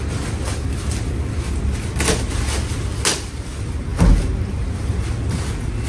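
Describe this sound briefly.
Thin plastic disposable apron rustling as it is pulled off a roll and shaken open.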